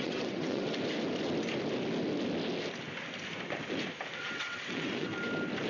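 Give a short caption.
Demolition excavators with grapple attachments tearing into a brick building: diesel engines running under load, with brick, wood and debris crunching and clattering as the grapples rip and drop material.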